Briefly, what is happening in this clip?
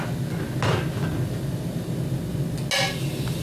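Tin can clattering and knocking as it is handled on the lab bench.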